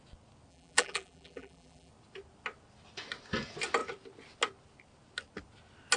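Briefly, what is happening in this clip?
Metal wrench clicking and ticking as it works the carburetor mounting nuts loose on a snowblower engine.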